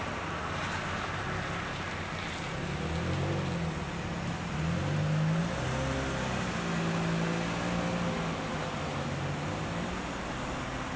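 A car driving past on the street, its engine note growing louder and shifting in pitch through the middle, then fading, over steady road noise.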